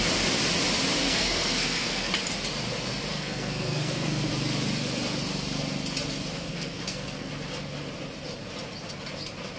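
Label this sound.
vehicle engine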